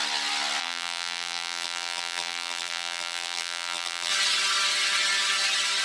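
Two Tesla coils firing, their spark discharges making a loud, steady buzz at a fixed pitch with a crackling hiss.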